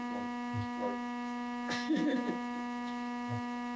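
Steady electrical mains hum, a constant buzz made of several fixed tones, in a quiet room. A brief faint sound comes about two seconds in.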